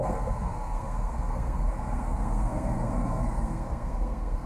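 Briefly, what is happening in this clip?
Muffled underwater rumble of an indoor fishing pond recorded from below the surface.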